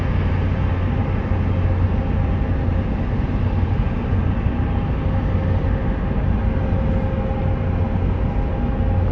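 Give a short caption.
Steady low rumble of the heavy-lift crane vessel Bokalift 1's machinery as it manoeuvres slowly in harbour, with faint steady humming tones over it.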